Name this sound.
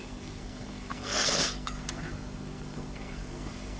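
pouring tea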